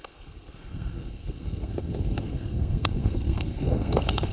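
Mountain bike rolling down a rocky dirt trail: a low rumble of tyres on gravel and wind on the microphone builds from about a second in, with a few sharp clicks and rattles from the bike over the rough ground.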